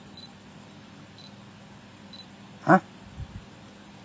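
A pause in a man's talk with only faint background hiss, broken about three seconds in by one short spoken 'ha' from the man.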